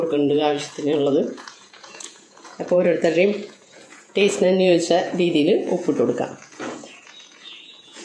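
Speech: a woman talking in short phrases, with a few faint knocks in the pauses between them.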